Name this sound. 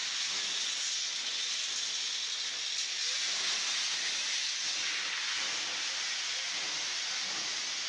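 spray paint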